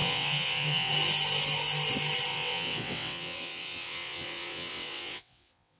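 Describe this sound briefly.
Bench grinder's spinning wire wheel scrubbing rust off a small screw, over a steady motor hum.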